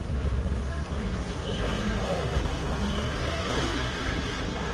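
Steady low rumble of city traffic, with the hum of a vehicle engine running nearby.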